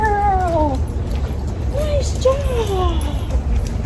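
Whine-like animal cries, each falling in pitch: one long cry, then a short one and a longer one about two seconds in.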